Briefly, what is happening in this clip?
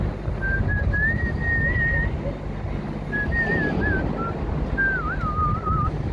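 Someone whistling a wandering tune in four short phrases, over wind buffeting the microphone.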